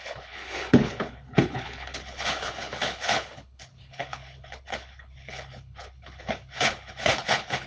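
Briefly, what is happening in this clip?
A Mylar bag crinkles and rustles as it is handled.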